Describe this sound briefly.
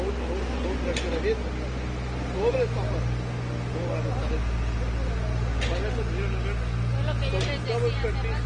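Several people talking and arguing in Spanish over a loud, steady low rumble that swells and dips.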